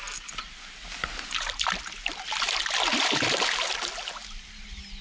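Water splashing and swirling as a released common carp thrashes at the surface and dives away, with one sharper splash about two seconds in; the splashing dies down about four and a half seconds in.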